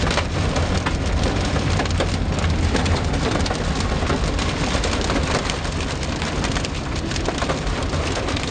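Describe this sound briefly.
Dime- to nickel-size hail and heavy rain pelting a car's roof and windshield, heard from inside the cabin as a dense, steady clatter of countless small impacts. A steady low rumble runs underneath.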